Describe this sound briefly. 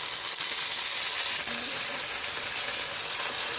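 Food sizzling as it fries in a pan, with stirring, cut into several short takes that change abruptly in level.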